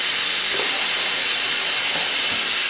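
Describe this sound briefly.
Hot water tap running steadily into a bathroom sink, an even hiss.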